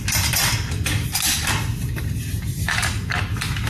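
Army-style folding shovel being worked closed by hand: a series of sharp metal clicks and clanks, the loudest about one and a half seconds in.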